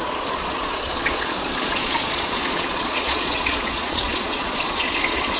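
Hot water pouring in a steady stream from a stainless steel kettle into a clay pot, splashing over peanut roots and pork bones.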